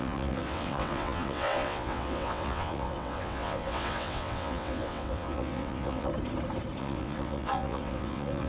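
Fishing boat on the water: a steady low rumble with water noise, a brief knock about one and a half seconds in, and a sharp click near the end.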